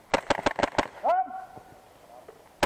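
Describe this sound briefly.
Airsoft Glock pistol firing quick strings of shots.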